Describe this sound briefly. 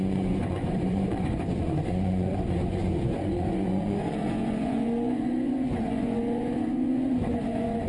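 Rally car's engine heard from inside the cabin under hard acceleration.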